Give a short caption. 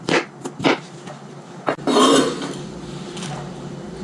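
Chef's knife dicing a red onion on a cutting board: a long, irregular run of quick sharp taps as the blade hits the board.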